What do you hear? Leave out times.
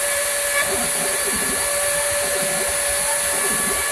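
Old Dremel rotary tool running steadily at high speed as the spindle of a home-built CNC mill, a high-pitched whine.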